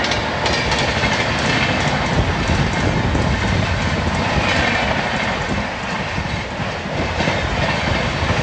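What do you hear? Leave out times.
Rapid clickety-clack of train wheels over rail joints.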